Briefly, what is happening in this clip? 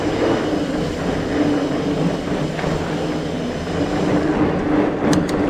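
Mountain bike rolling along a dirt singletrack: steady tyre and wind rumble, with sharp clicks and knocks over bumps.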